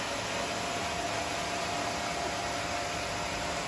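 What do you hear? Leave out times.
Large band sawmill running with a steady hum.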